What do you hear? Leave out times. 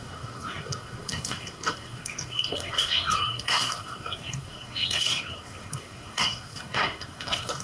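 Shrimp being mixed by hand into egg-and-flour batter in a ceramic bowl: irregular light clinks and knocks against the bowl, a few louder ones now and then.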